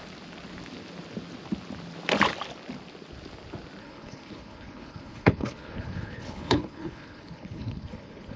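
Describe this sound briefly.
Kayak being paddled across the pond, with water swishing and a few sharp knocks.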